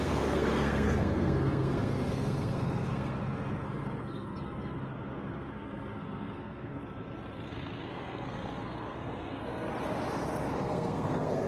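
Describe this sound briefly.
Road traffic.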